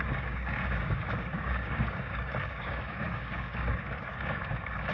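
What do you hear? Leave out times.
Water splashing and rushing along the hull of a Sunfish sailing dinghy under sail, with wind buffeting the microphone.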